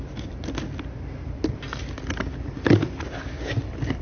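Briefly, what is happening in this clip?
Hands unpacking a cardboard box: packing tape and flaps pulled open, crumpled packing paper and plastic wrap rustling and crinkling, with scattered sharp knocks as the metal skimmer parts are lifted out and set on a steel bench. A steady low hum runs underneath.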